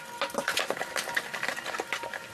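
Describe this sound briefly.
A cardboard shipping box being opened by hand: the packing tape is cut and the flaps are pulled open, with a string of irregular crackles, clicks and rustles of cardboard.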